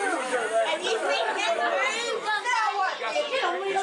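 Several people talking over one another: overlapping voices of an audience and performers, no single clear speaker.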